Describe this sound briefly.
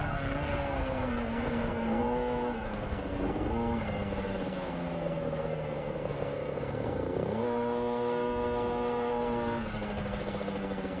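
KTM 50 SX Mini's 49 cc two-stroke single engine revving hard and easing off again and again as the bike is ridden round a dirt motocross track, its pitch climbing with each throttle opening and falling away between. Wind rushes over the microphone throughout.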